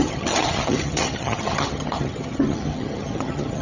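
A few soft, irregular footsteps and scuffs with handling noise from a phone carried close to a wooden wall.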